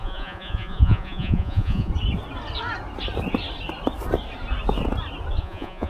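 Birds chirping and calling in short, quick notes, some sliding in pitch. A low rumble, louder than the birdsong, comes about a second in and lasts about a second and a half.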